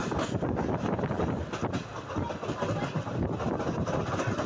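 Passenger train running on the rails, heard from inside a coach: a steady rumble of wheels and running gear mixed with wind, with a few sharp clicks. Loudness dips briefly a little after two seconds.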